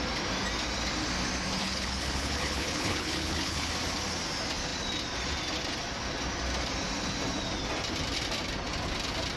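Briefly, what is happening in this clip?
DAF bus's Cummins C-series straight-six diesel running under way, heard loud from inside the cab over the engine cover.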